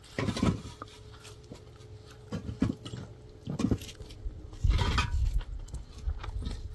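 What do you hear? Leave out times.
Scattered knocks, thumps and scrapes of hand block-laying work on a concrete-block wall.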